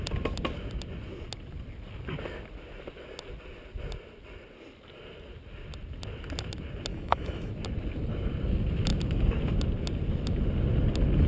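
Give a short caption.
Mountain bike ridden fast down a dirt trail: wind rumble on the microphone and tyre noise, with frequent sharp clicks and rattles from the bike over bumps.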